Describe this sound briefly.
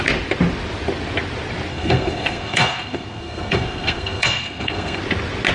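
Plastic push-pin retainer clips being pressed into a plastic engine-bay trim panel: a string of sharp clicks and snaps at irregular intervals, with lighter handling knocks between them.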